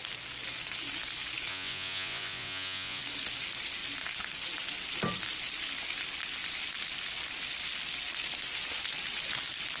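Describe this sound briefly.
Bass fillets frying in garlic-herb butter in a skillet.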